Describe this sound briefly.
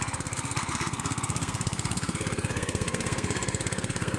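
Ruris 731K two-wheel tractor's 7.5 hp single-cylinder petrol engine running steadily while pulling a trailer loaded with branches.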